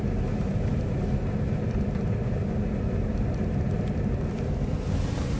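Steady low rumble of a Ford Mondeo's running engine and road noise, heard from inside the cabin.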